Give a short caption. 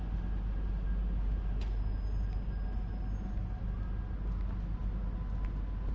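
Road traffic with a heavy vehicle's engine rumbling steadily.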